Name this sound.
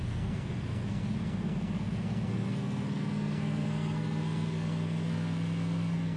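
race car engine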